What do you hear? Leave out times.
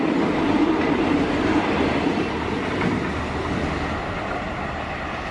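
Prameks commuter train sounding a long, steady horn blast as it approaches while its running noise grows louder.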